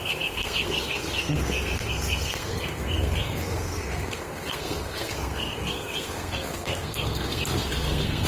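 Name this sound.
chirping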